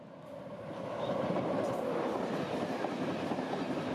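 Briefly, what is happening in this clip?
An InterCity 225 express, hauled by a Class 91 electric locomotive with Mark 4 coaches, passing close at speed.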